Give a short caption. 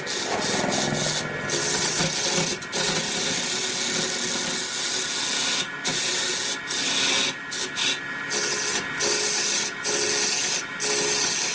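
Wood lathe turning a large cylindrical block of pale wood while a long gouge cuts grooves into it: a continuous hiss of cutting and flying shavings, broken by many short gaps.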